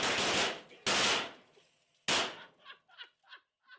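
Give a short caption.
Mince pies each charged with about 0.2 g of flash powder exploding in quick succession.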